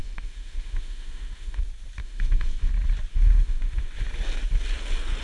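Wind buffeting an action camera's microphone as it moves downhill on a snowboarder's pole, a heavy uneven rumble, with the hiss of the snowboard sliding over packed snow growing louder in the second half.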